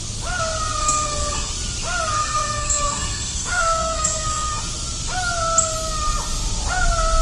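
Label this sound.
rattlesnake, hawk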